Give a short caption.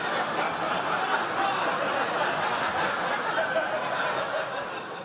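Studio audience laughing at a punchline.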